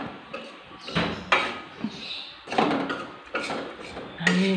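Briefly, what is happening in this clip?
Metal spatula scraping and clinking against a stainless steel wok, in irregular strokes, as grated coconut is stirred and dry-fried for serundeng.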